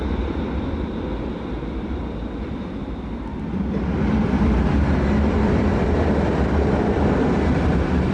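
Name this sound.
light rail train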